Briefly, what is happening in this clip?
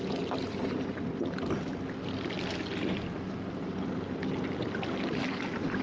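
A boat engine running steadily, with wind on the microphone. A few small clicks and knocks come through as the fish is handled.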